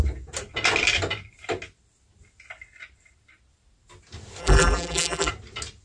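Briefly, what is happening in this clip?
Weaving on an 8-shaft loom: wooden boat shuttles passed through the shed and the beater pulled against the cloth.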